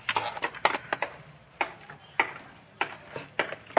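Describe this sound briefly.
Irregular clatter of tools and parts being handled on a hard surface: about a dozen sharp clicks and knocks, some with a short scrape.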